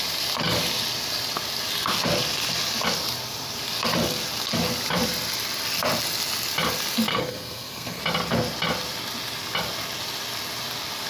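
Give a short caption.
Wooden spatula knocking and scraping against a stone-coated pan, stirring chunks of meat through frying tomatoes and onions over a steady sizzle.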